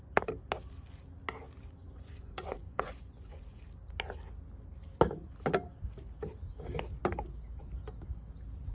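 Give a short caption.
Knife cutting on a wooden cutting board.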